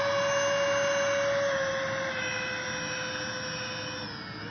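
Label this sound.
ducted fan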